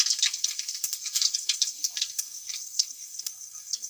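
Mustard and cumin seeds crackling in hot oil in a steel kadai: a dense run of sharp crackles that thins out after the first couple of seconds.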